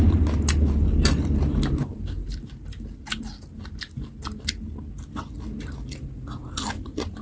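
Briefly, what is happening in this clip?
Chewing and crunching a bitten small citrus fruit, with many sharp wet mouth clicks.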